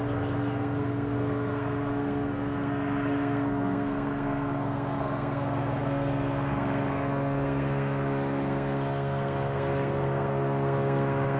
Soboli, Rijeka, Croatia - birds, airplane, motorbike
Primorsko-Goranska županija, Hrvatska, 15 June 2013